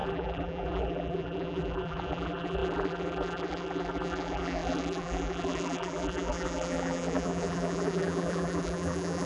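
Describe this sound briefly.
Airbus A330-243F freighter's Rolls-Royce Trent 700 turbofans on final approach with gear down, growing gradually louder as it flies low overhead.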